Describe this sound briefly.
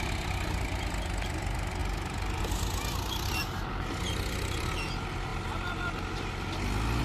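Mahindra 475 DI tractor's diesel engine running under load as it strains to pull its rear wheels out of deep sand.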